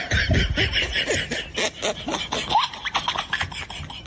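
Someone laughing and snickering in short pitched bursts, with quick clicking sounds throughout.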